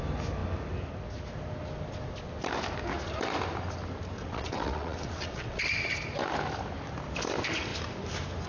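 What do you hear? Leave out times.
Tennis rally.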